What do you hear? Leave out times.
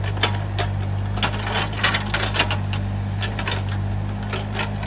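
Takeuchi TB135 mini excavator's diesel engine running steadily, with bursts of knocks, cracks and clatter as the bucket digs into and pulls at a stump and its roots.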